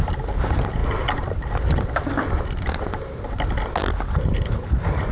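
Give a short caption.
Handling noise of a player on the move with an airsoft rifle: a run of small clicks and rattles from the gun and gear.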